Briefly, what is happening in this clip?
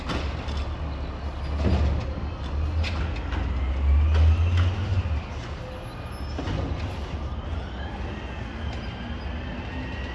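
Autocar automated side-loader garbage truck running: a steady deep diesel rumble with a whine that rises and falls as the engine revs, and scattered knocks.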